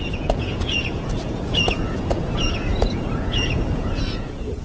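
Several short bird chirps, about one a second, over faint outdoor ambience, with a few faint ticks between them.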